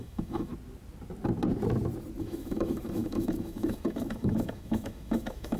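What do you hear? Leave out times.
Nut driver turning quarter-inch screws into a refrigerator's cardboard rear access panel: faint, irregular small clicks and scraping.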